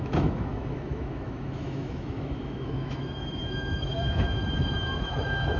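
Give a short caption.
LA Metro P3010 light rail train at the platform.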